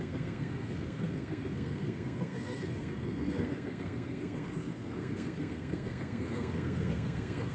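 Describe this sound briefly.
Freight cars rolling steadily past, their steel wheels clattering over the rails.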